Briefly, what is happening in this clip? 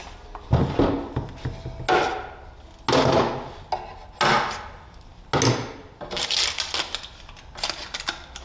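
Small clamps and a wood corner piece knocking and clicking against a solid maple drawer as they are fitted by hand.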